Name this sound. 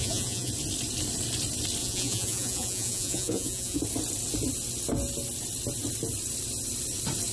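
running tap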